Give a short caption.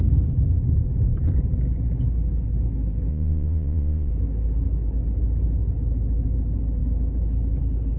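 Car driving, with a steady low rumble of engine and tyre noise.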